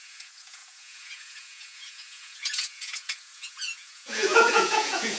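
Tap water running into a kitchen sink as dishes are washed by hand, with a quick run of dish clinks about two and a half seconds in. The water grows louder and fuller near the end.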